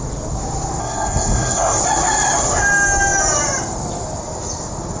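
A rooster crows once, a call of about two seconds starting a little after a second in, over a steady high drone of insects.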